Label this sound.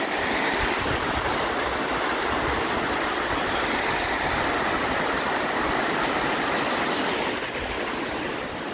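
creek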